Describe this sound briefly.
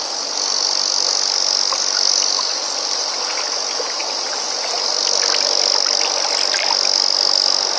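Steady high-pitched chorus of summer insects, swelling and fading slowly.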